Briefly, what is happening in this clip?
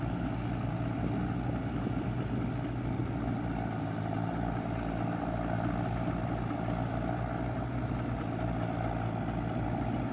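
Diesel engine of a track-converted farm tractor running steadily as it works through a flooded rice paddy.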